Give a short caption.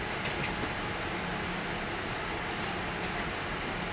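Steady airliner cabin ambience on a Boeing 787-8: ventilation air hiss with a low steady hum.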